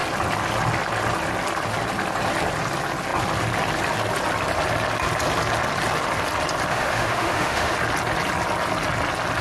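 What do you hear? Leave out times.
Chicken and vegetables simmering in a stainless steel pot, a steady bubbling hiss, while a plastic spoon stirs curry paste through them, with a few light knocks of the spoon against the pot.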